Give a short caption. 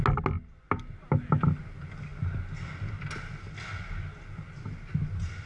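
Garlando foosball table in play: rods sliding and rattling.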